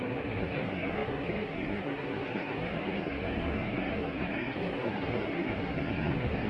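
Steady wash of ocean surf breaking on the beach below, with wind rumbling on the microphone.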